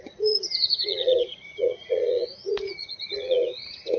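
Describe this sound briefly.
A dove cooing over and over in low notes, paired long and short.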